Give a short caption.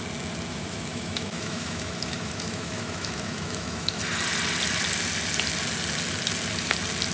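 Skinless chicken longganisa sizzling as it fries in hot oil in a pan.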